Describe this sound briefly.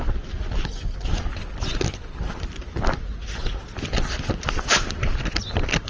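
Footsteps crunching on a gravel and dirt lane at a walking pace.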